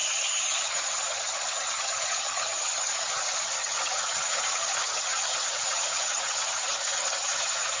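Chicken simmering and sizzling in a thick, reducing sauce in a non-stick frying pan, a steady bubbling hiss, with a thin steady high tone over it.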